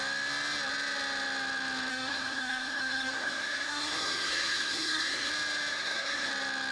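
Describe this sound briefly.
Suzuki Bandit S 600's inline-four engine under way on track, its pitch rising and falling as the rider accelerates and eases off through the corners.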